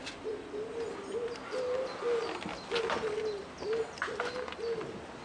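A pigeon cooing over and over in a run of short low notes, about two or three a second. A few sharp clicks come through it, the loudest about halfway.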